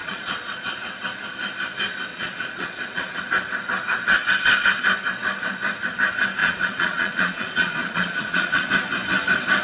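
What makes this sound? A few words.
model steam locomotive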